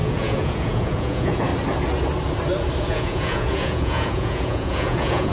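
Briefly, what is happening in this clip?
Inside a moving Sydney Trains electric suburban train: a steady rumble of wheels on rail with short clicks over the rail joints.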